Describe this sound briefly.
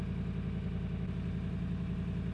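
Pickup truck engine idling steadily.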